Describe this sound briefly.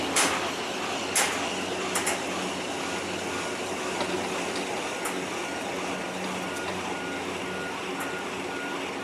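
Montaz Mautino basket lift running through its station.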